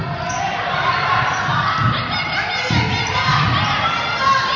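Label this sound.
basketball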